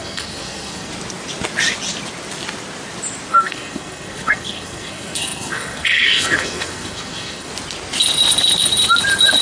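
Harris hawk flying a short hop to a falconer's glove. A few short, high rising chirps come first, then near the end a louder stretch of wing and feather rustle with a thin, steady high ringing.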